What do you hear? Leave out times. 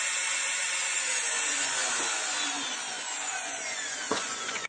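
Bench-top table saw running and ripping a length of wood, a steady high whine over the cutting.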